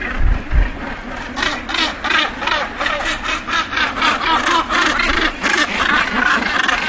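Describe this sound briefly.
Northern gannets calling close up: harsh, rapid rattling calls from several birds at once, overlapping and continuous. Bursts of low rumbling noise come and go several times.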